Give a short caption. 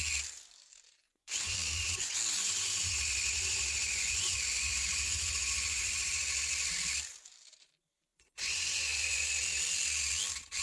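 Angle grinder with a twisted-wire cup brush running against the rusty steel blade of a spade, scrubbing off rust, with a steady whine over a high hiss. The sound cuts out abruptly several times, and each time the grinder comes back running on the steel.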